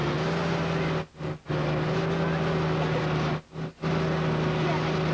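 A steady low buzzing hum with hiss, cutting out briefly twice.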